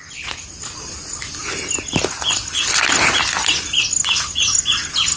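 Outdoor ambience fading in: a short high chirp repeating about three times a second, with a few sharp knocks and rustles around the middle.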